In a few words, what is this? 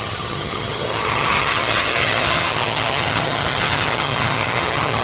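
jet engine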